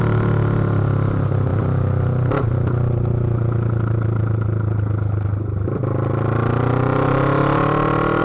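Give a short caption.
Kawasaki ER-6f (Ninja 650R) parallel-twin engine running loud with its silencer removed, heard from on the bike.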